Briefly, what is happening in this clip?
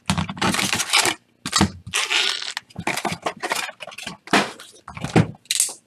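2018 Topps Chrome baseball hobby boxes being torn open by hand and the wrapped card packs pulled out and stacked: irregular bursts of tearing and crinkling with sharp taps and clicks.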